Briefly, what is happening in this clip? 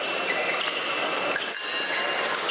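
Épée blades clinking and ringing in short metallic pings, mixed with sharp knocks of feet on the metal piste, over the steady background noise of a large hall.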